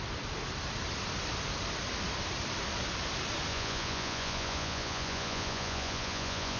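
Iguazu Falls' waterfalls: a steady, unbroken rush of falling water.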